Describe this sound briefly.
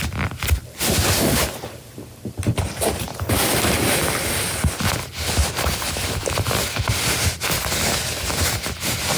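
Hands squeezing and handling soft foam squishy toys: irregular scratchy rustling and small taps.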